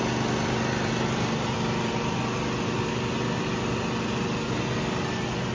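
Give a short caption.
Automatic tape-binding machine line running with a steady mechanical noise.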